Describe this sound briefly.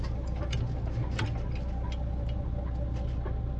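Massey Ferguson tractor engine pulling a loaded chicken-manure spreader, with the spreader's chain-and-gear drive clattering and rattling.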